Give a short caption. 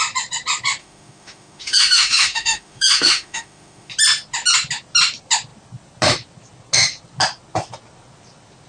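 Squeaky dog toy being chewed, giving short high squeaks in quick runs.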